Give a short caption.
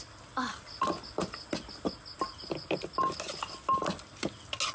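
A spoon and a knife clink and scrape against an earthenware bowl as minced fish is mixed into chili paste.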